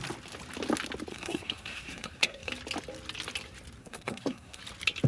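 Water splashing and pattering with irregular small knocks as live fish and eels are tipped out of a fish trap.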